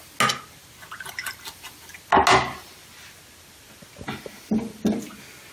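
A fan paintbrush being rinsed in a jar of water: a few short splashes and knocks, the loudest about two seconds in.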